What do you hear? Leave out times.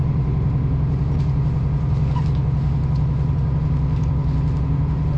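Diesel railcar engine running, heard from inside the passenger car.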